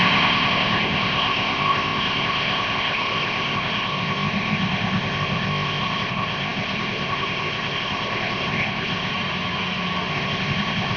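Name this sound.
videotape playback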